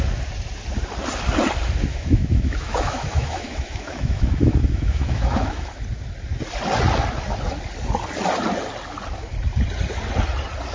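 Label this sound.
ocean waves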